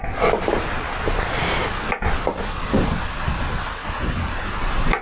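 Kitchen knife paring the spiny peel off a chayote over a wooden board, with repeated slicing and scraping strokes over a steady hiss.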